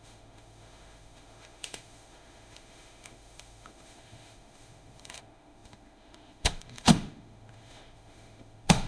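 Kitchen scissors snipping at a Boston lobster's hard underside shell, with faint clicks. Near the end, a cleaver strikes the lobster on a plastic cutting board in several heavy chops.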